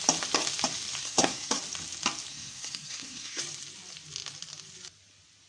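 A tempering of seeds, dried red chillies and curry leaves sizzling in hot oil in an aluminium kadai, with a metal spatula stirring and clicking against the pan. The sizzle fades and then cuts off abruptly about four and a half seconds in.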